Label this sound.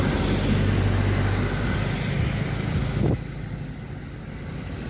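motorcycle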